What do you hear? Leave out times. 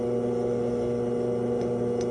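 Electric pottery wheel's motor humming steadily while it spins.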